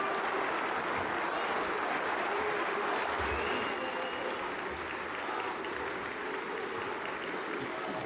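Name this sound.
applause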